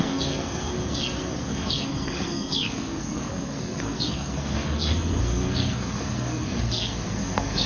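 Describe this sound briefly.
Cicadas buzzing in a steady high drone.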